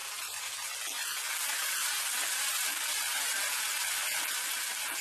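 Chopped tomato and onion frying in hot oil in a kadai: a steady sizzle that swells about a second in and eases a little toward the end.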